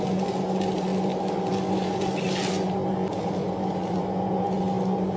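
Steady machine hum throughout. About two seconds in comes one brief scrape, as a long knife is worked along the cut through a giant bluefin tuna.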